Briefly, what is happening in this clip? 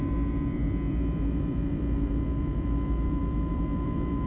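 Airbus A321neo cabin noise: the jet engines run steadily, a constant high whine over a low rumble, with no change in power.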